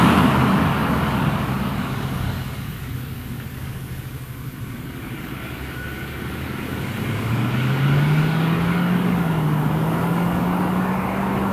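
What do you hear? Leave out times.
Renault Austral mild-hybrid SUV with a 1.3-litre four-cylinder petrol engine driving past.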